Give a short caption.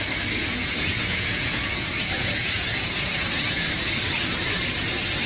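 Steady chorus of summer insects: an even, high shrill buzz with a fainter, lower trilling band beneath it.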